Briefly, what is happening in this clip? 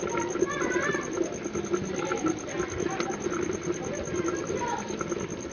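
An insect trilling, a faint, steady, high-pitched pulsed tone, with a few soft clicks here and there.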